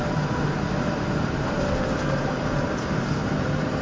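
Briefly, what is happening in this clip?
Steady cabin noise inside an airliner taxiing after landing: idling jet engines with a low, even hum.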